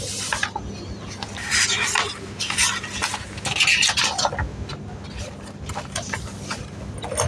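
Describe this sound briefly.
Paper sheets rustling as printed pages are handled and flipped on a desk, in several short bursts. Two sharp clicks follow.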